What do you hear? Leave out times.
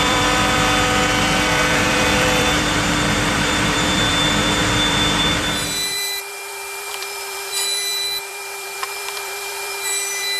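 Router in a Trend router table running steadily, its bevel bit cutting the edge of a hardwood cutting board.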